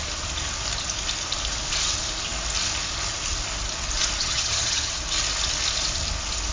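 Egg-and-cornstarch-coated chicken strips frying in a couple of centimetres of hot sunflower oil in a wok: a steady sizzle.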